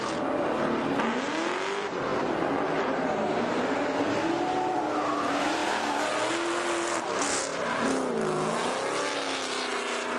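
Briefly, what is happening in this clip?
Ford Mustangs drifting: engines revving up and down over and over while the rear tyres squeal and screech in long slides.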